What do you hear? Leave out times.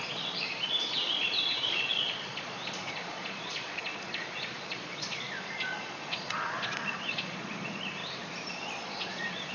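Wild birds calling.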